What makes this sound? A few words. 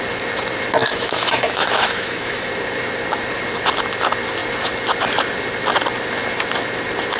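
desoldering tool chamber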